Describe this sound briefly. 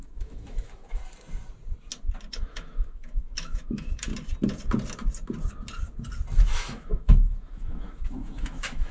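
Irregular light clicks, rustles and metallic clatter of hands handling a thermal expansion valve's coiled capillary tube and brass fittings on copper refrigerant lines, with a few low thumps.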